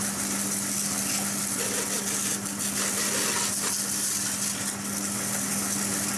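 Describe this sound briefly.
Pressure washer spraying a dirty motorbike: the spray jet hisses steadily while the machine's motor hums underneath.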